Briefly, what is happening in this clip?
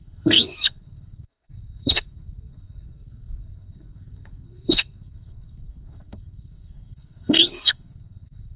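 Slaty-breasted rail (sintar) calls played as a hunting lure.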